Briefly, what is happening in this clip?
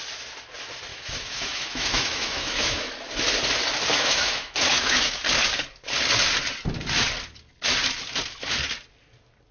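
Dry white granules pouring into a plastic tub and being raked and crumbled by a gloved hand, a rushing, rustling sound that comes in several separate stretches with short silences between them.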